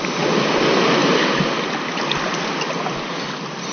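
Small waves washing and lapping against jetty rocks at the waterline, swelling louder in the first couple of seconds and then easing.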